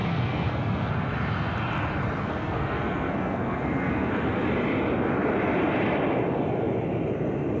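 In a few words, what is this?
jet engine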